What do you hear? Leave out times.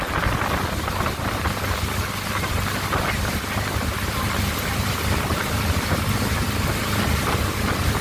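Motorboat running at speed while towing a tube, a steady low engine drone under the rushing water of its wake, with wind buffeting the microphone in gusts.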